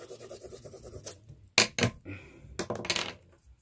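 Graphite pencil scratching on drawing paper in quick, even strokes. About one and a half seconds in come two sharp clicks, the loudest sounds, followed by a few more scratchy strokes.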